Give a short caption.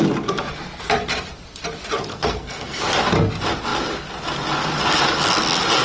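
Scraping and rubbing as a part and a cable are worked loose and pulled out through a car's engine-bay bulkhead, with small knocks and clicks.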